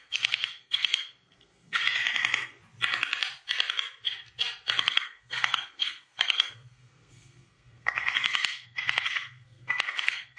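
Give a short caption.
Wooden mallet tapping the wooden handle of a carving gouge as it cuts into the block: quick runs of sharp taps in short bursts.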